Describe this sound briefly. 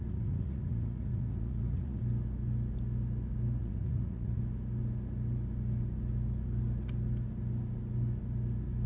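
Steady low machine hum with an even, regular throb, and a few faint clicks of the tablet and box being handled.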